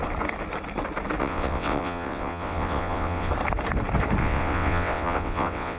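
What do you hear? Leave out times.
Wind buffeting the microphone over the rumble and rattle of mountain-bike tyres rolling fast over dry, rocky singletrack.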